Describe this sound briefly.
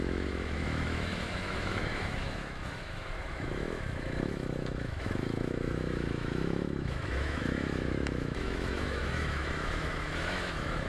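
Hero Xpulse 200 4V's single-cylinder engine running and revving up and down as the bike is ridden off-road.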